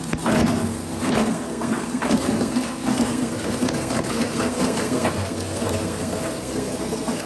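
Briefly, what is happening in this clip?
Cumberland plastic granulator's 7.5 hp three-phase motor running while the cutter grinds plastic pieces into regrind: a steady machine hum under constant irregular rattling and crackling.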